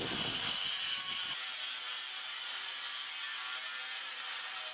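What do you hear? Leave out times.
Angle grinder with an abrasive cutting wheel slicing through a ribbed steel roofing sheet: a steady high-pitched whine over harsh cutting noise.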